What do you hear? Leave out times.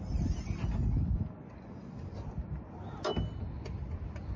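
Handheld-camera handling noise.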